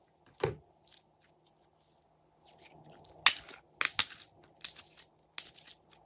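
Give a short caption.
Glossy slime and foam beads being handled in a plastic tray: irregular sticky clicks, crackles and squishes in bursts, with short pauses between them.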